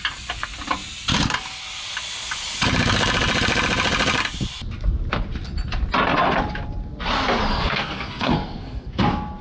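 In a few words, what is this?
cordless drill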